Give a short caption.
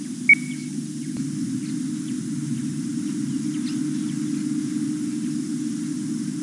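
Scattered bird chirps over a steady low hum.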